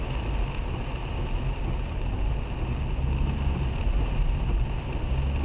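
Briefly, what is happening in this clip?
Heavy rain falling on a car's windscreen and roof, mixed with steady road and engine noise heard from inside the cabin.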